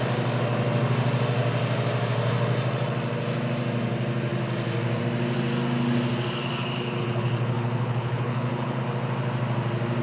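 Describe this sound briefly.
Ariens Ikon XD 52-inch zero-turn mower running steadily while cutting grass, a constant engine hum that swells and fades a little as the mower turns and moves nearer and farther.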